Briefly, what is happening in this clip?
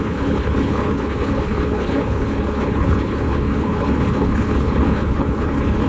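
Mack MP7 inline-six diesel engine of a 2013 Mack side-load garbage truck idling steadily.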